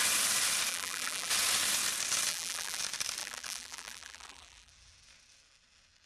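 Six thousand pennies pouring down in an avalanche: a dense, continuous jingling of coins that surges again about a second in. It then thins out to scattered clinks and dies away near the end.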